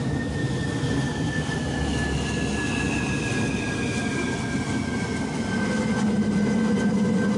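Jet aircraft engine whine that falls slowly and steadily in pitch, over a low rumble that grows louder near the end.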